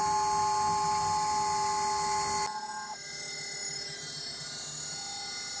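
CNC router running, its spindle's high steady whine and drive-motor tones as the bit cuts melamine-faced particleboard. About three seconds in the sound drops abruptly to a quieter steady machine hum.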